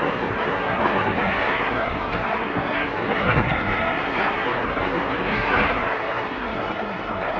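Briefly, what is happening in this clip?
River rapids rushing steadily around an inflatable kayak as it is paddled through whitewater, with wind buffeting the microphone.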